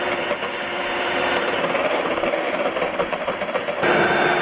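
Electric hand mixer running steadily, its beaters whipping cream in a plastic tub. About four seconds in the sound changes abruptly to a steadier, higher hum.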